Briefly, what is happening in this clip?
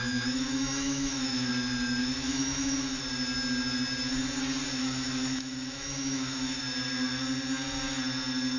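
Brushless electric motors and propellers of an FPV multirotor drone whining steadily in flight, heard from its onboard camera.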